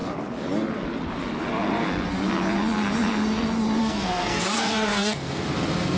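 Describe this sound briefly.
Motocross dirt bike engines.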